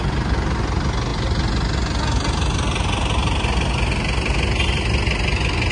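Small hard wheels of a rolling suitcase rumbling and rattling steadily over brick paving blocks as it is pulled along.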